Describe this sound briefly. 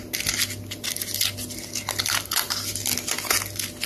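Foil wrappers on cherry liqueur chocolates crinkling and tearing as they are peeled off by hand.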